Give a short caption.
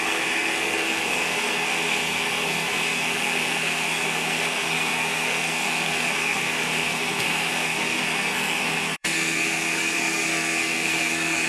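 SOSN 1325 ATC CNC router running with a steady mechanical whine.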